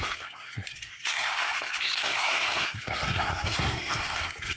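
Pond fish splashing at the water surface as they snatch thrown feed, in sudden bursts that start about a second in and are loudest for the next two seconds.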